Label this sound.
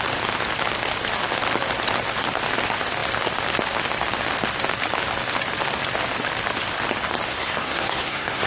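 running water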